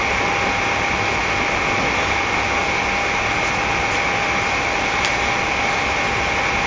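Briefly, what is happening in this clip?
Steady hiss of a desktop computer recording setup.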